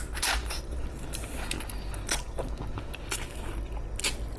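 Close-up eating sounds: wet lip smacks and finger-sucking as braised-pork-rib sauce is sucked off the fingers, then chewing on a rib, a handful of sharp smacks with the loudest about half a second in.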